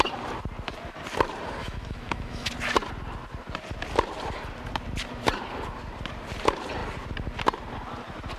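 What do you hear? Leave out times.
Tennis rally on an indoor carpet court.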